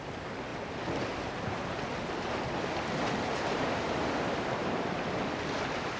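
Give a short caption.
Sea waves washing against a rock wall, with wind buffeting the microphone.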